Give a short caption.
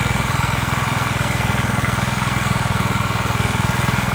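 Walk-behind power tiller's engine running steadily and loud as it tills soil in a field.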